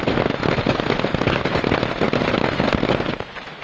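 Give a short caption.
Heavy rain pattering densely and steadily on a tent's fabric, heard from inside the tent.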